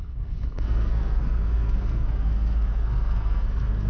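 Car driving on the road, heard from inside the cabin: a steady low rumble of engine and tyres that sets in after a sharp click about a second in.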